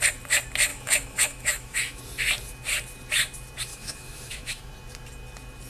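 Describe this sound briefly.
Flashlight head being screwed back onto its battery tube by hand.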